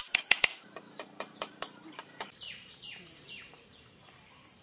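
Hammer striking bamboo in quick blows, about five a second, then fainter and more scattered. About halfway in a bird calls a string of falling chirps over a steady high tone.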